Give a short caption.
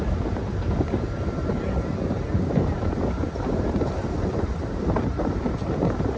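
Wind buffeting the microphone on the open deck of a moving ferry: a steady, rough rush, heaviest in the low end, that gusts up and down.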